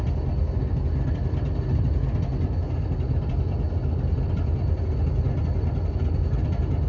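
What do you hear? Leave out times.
Diesel-electric freight locomotive BNSF 7876 idling: a steady low engine rumble, with a faint thin high whine held over it.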